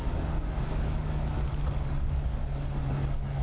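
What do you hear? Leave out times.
1989 Rover Metro GTa's four-cylinder A-series engine pulling hard at speed, heard from inside the cabin over tyre and road noise on a wet track, its pitch shifting a few times.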